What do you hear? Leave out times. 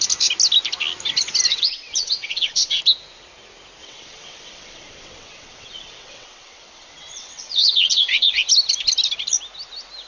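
A songbird singing in two bouts of rapid, high chirping notes.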